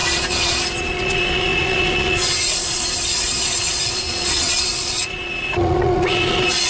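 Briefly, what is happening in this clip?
Jet 10-inch table saw ripping 2x4 lumber lengthwise into narrow square strips: a series of cuts one after another over a steady running hum, with short lulls between passes.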